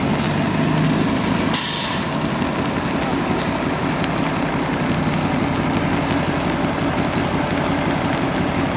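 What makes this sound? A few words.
truck engine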